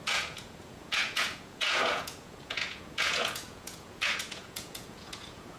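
A small dog crunching dry kibble from a plastic bowl: about ten sharp, irregular crunches.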